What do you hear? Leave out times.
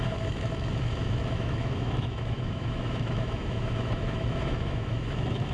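Harley-Davidson motorcycle engine running steadily at cruising speed, with wind noise over the microphone.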